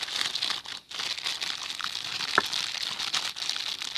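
Thin clear plastic bag crinkling as it is handled and wrapped around a drinking glass, with a short lull about a second in.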